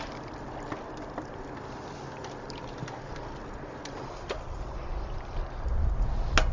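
Meat broth boiling in a large outdoor cauldron, a steady bubbling with a few sharp clicks as a utensil prods the meat. A low rumble swells near the end.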